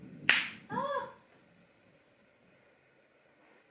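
A single sharp clack of the rolling cue ball striking another pool ball about half a second in, followed by a brief vocal exclamation.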